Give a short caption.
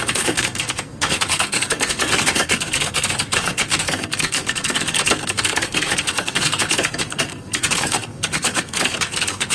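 Fast, continuous typing on a mechanical keyboard: a dense stream of key clicks with a few short breaks.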